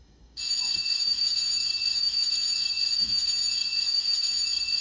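HO-scale GP30's Soundtraxx TSU-1100 sound decoder playing a steady, high-pitched sound through its small iPhone 6s speaker. It starts about half a second in and cuts off suddenly about five seconds later.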